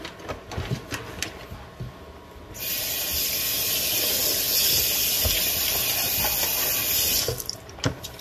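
A kitchen water tap runs steadily for about five seconds, turning on about two and a half seconds in and shutting off abruptly. Light rustles and small knocks of towels being tucked into a drawer come before and after it.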